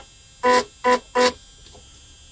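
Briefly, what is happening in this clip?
WPL B-36 Ural RC truck's electric motor and gearbox turning the driveshafts with the truck standing in place on the bench. It starts with a few short throttle blips.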